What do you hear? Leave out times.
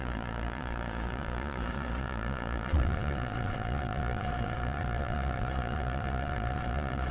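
Engine of a stretched Toyota SUV hearse idling steadily.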